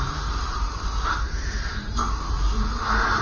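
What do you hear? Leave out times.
Ultrasonic dental scaler running against the teeth with its water spray: a steady hiss that cuts out briefly several times.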